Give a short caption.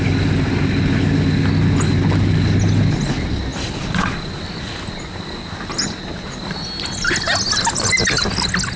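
African wild dogs twittering and squealing at a fresh kill.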